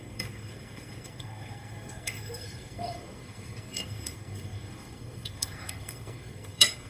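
Metal cutlery clinking and scraping against an amber glass bowl of rice and fried egg, in scattered light taps, with a sharp louder knock near the end followed by a short louder clatter.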